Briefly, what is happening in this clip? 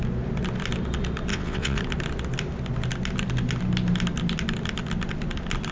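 Continuous fast typing on a GMMK Pro mechanical keyboard with an aluminium plate and its plate and PCB foam removed, fitted with lubed Gateron Milky Top Black linear switches on 75 g springs and ABS keycaps. The keystrokes run together in a dense, unbroken stream with no pauses.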